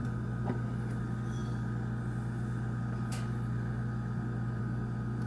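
Steady low hum of room tone, with a couple of faint clicks as the hinged glass door of the brass time-lock case is handled and swung open.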